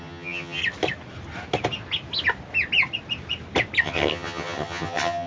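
Broiler chickens peeping: many short, high chirps in quick runs, with a few sharp clicks among them. About four and a half seconds in there is one longer, lower call that slides slightly downward.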